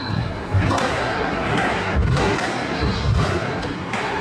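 A squash rally: the ball thuds off racket and walls about five times, roughly every second and a half, with short squeaks of court shoes on the wooden floor in between.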